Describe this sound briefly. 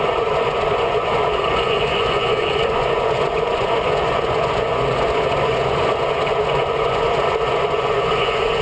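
Steady wind and road noise from a bicycle-mounted action camera riding in a group road ride.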